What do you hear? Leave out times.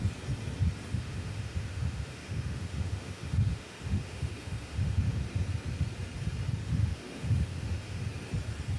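Glassworking torch burning with a steady hiss and an uneven low rumble as borosilicate glass is heated in its flame.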